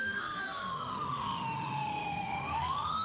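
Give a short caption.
Several police car sirens wailing together, each sliding slowly down and back up in pitch and overlapping out of step, over a steady low rumble.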